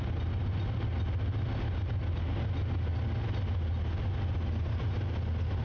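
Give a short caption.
Diesel-electric freight locomotives running past with a steady, loud low engine rumble.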